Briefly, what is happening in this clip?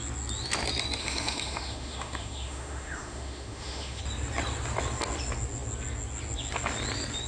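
Small birds chirping and twittering on and off, with a thin, high steady trill that stops and starts over a low background rumble.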